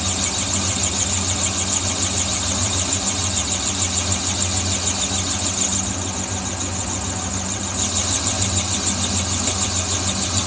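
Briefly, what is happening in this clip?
Metal lathe drilling through a pair of 44 mm steel bar stands, the drill hand-fed by the carriage. A steady motor hum runs under a high squeal from the cutting.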